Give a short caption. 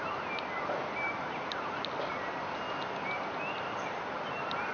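Small birds chirping in many short, high calls throughout, over a steady background hum of city traffic.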